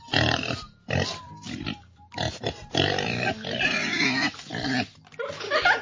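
Close-up mouth sounds of someone eating spicy tteokbokki: chewing and breathy, snuffling bursts in several runs, a reaction to the heat of the dish.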